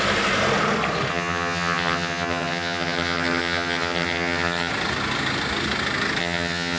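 Mercedes-Benz Vito police van's engine running steadily as the van drives slowly past close by, with low street traffic noise.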